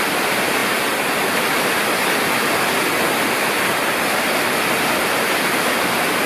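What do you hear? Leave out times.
Steady rushing water, like the constant pour of an aviary waterfall into a pond, unbroken and even in level.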